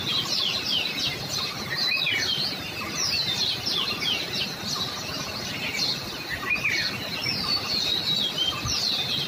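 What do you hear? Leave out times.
Many short, high chirps, each falling in pitch, some overlapping, over a steady background hiss.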